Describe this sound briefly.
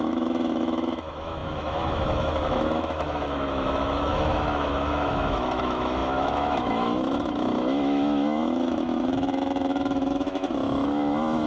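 Yamaha YZ80's two-stroke single-cylinder engine running under way on a dirt bike, its note mostly held steady. It drops off briefly a couple of times, and several times the pitch wavers quickly up and down with the throttle.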